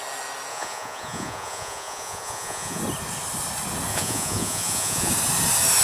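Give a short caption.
Small electric radio-controlled foam-board plane in flight, its motor and propeller whine growing louder as it makes a low pass.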